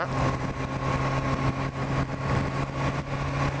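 Motorcycle engine running steadily at highway cruising speed, with wind and road noise on the microphone.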